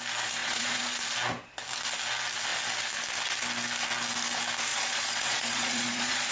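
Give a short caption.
Electric arc welding on a steel motor mount: a steady crackling sizzle laid down in three long beads.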